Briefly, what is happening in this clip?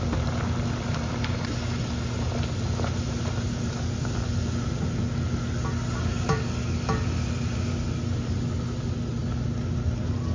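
Palak poori deep-frying in hot oil in a saucepan: a steady sizzle.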